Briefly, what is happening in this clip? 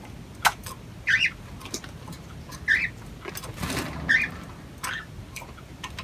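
Pet parrots at a water bowl.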